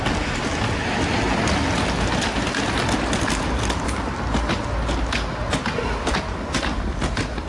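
Footsteps of someone walking on city pavement, about two steps a second, over a steady low street hum.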